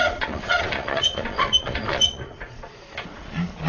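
Pigs squealing in a string of short, high squeals, with lower grunting near the end.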